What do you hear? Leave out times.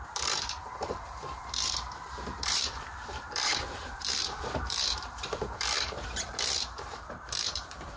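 Socket ratchet being worked in short strokes.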